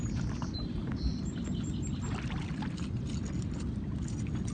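Riverbank ambience: a steady low rush of wind and water, with faint high bird chirps in the first half and a few light clicks near the end.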